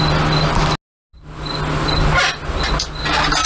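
Steady low electrical hum with hiss, broken by a brief dead gap about half a second in. Afterwards a few light clicks and clinks of tools being handled on a workbench, the last just before a voice begins.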